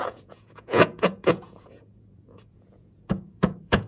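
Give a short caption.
Fingers squeezing and rubbing a slime-filled rubber balloon.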